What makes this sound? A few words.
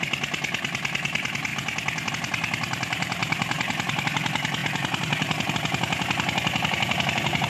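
tractor engine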